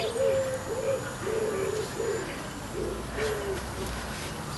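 A bird cooing in a run of short, low coos, repeating through the first few seconds, with a brief high chirp from another bird near the start.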